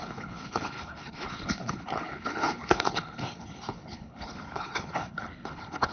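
A small cardboard box being opened by hand: its tucked flaps scraping and rustling as they are pried apart, with scattered clicks and one sharp snap about two and a half seconds in.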